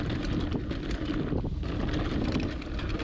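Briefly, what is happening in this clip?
Hardtail mountain bike descending a dirt trail: knobby tyres rolling over dirt and roots, with many small clicks and rattles from the bike and wind buffeting the camera microphone.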